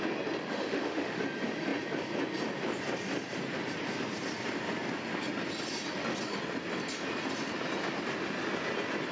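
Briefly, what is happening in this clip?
Freight cars of a long mixed freight train rolling steadily past, their steel wheels rumbling and clattering over the rails.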